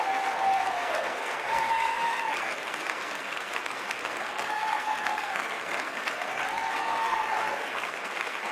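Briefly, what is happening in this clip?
Audience applauding.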